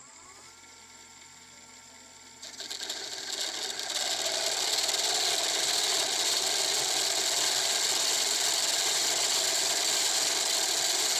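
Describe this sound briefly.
Hand-held texturing tool pressed against a small wooden top spinning on a wood lathe, cutting a diamond texture into its surface.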